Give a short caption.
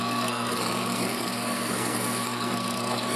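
Drill press running steadily with a 5/16-inch bit, drilling a centre hole through a wooden dowel.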